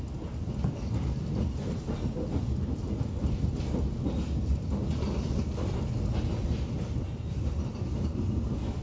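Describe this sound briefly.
Steady low rumble of a moving passenger train heard from inside the coach: wheels on the rails and the carriage's running noise.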